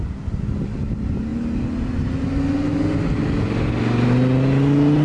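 Audi R8 RWS's naturally aspirated 5.2-litre V10 accelerating toward the listener. The engine note climbs, dips once about three seconds in, then climbs again and grows louder near the end.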